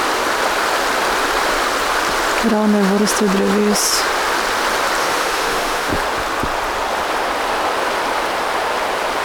river Drava, Loka - black river, white stones ...